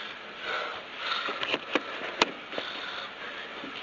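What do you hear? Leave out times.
A few small clicks and rustles.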